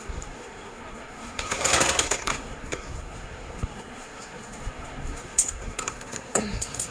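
Sewing machine stitching in a short burst of rapid, even clicking about a second in, then a few scattered clicks and a second short run near the end.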